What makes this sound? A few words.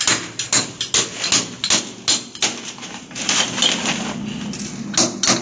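hammer and chisel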